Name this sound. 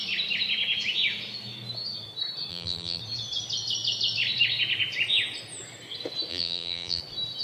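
bird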